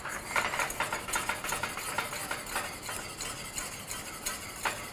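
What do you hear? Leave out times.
Wire whisk beating egg yolks and water in a small stainless steel saucepan, a steady run of wires ticking and scraping against the pan as the mixture is cooked into a sabayon over low heat.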